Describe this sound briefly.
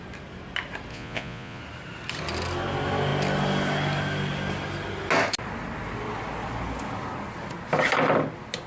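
Hand work on a Kia Bongo 3 rear brake drum on a steel workbench.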